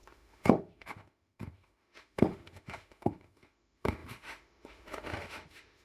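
A wooden pestle pounding boiled cocoyam into achu paste in a wooden mortar. It makes dull thuds at an uneven pace, about one or two a second, with the strongest about half a second in.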